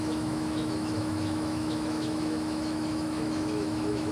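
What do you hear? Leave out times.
Indistinct voices of people talking at a distance, over a steady low hum.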